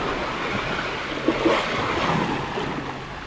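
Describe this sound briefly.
Ocean waves breaking on a beach.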